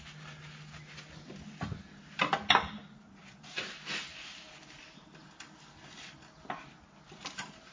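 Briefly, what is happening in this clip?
Hand tool clinking and scraping against the metal fitting of a radiator hose, with scattered sharp metallic clicks and short rattles.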